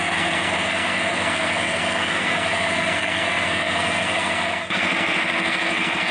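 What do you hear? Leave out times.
Forklift engine running steadily at an even speed.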